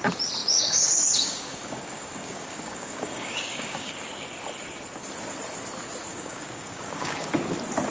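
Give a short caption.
A steady, high-pitched, pulsing insect buzz, over the sounds of kayak paddling: water stirring and a few sharp knocks of paddle on hull.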